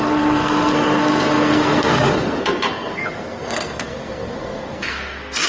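Roller test bench in a car workshop running with a steady mechanical whir and hum. The hum stops a little under two and a half seconds in, followed by several sharp clicks and then loud bursts of hiss near the end.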